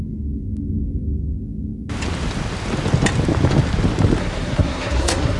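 A low rumbling drone that cuts abruptly, about one and a half seconds in, to a steady hiss of rain with scattered sharp clicks.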